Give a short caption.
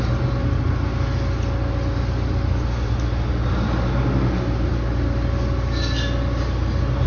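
Steady machine hum over a low rumble, like a motor running.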